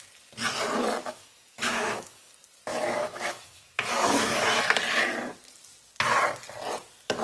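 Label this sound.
spatula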